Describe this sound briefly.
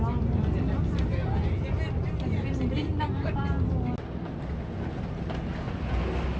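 Engine and road noise of a moving bus heard from inside the cabin, a steady low rumble, with faint passenger voices in the background.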